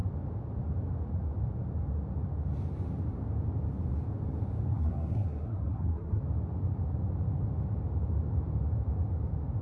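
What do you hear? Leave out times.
A car driving steadily through a road tunnel: a continuous low rumble of engine and tyres.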